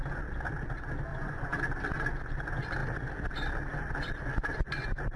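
Steady low rumbling noise with a hiss on top, picked up by an outdoor broadcast camera's microphone overlooking a city, with a few sharp clicks about two-thirds of the way through.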